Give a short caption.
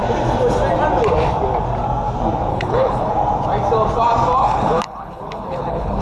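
Busy gym ambience: voices talking in the background, with occasional short, sharp knocks.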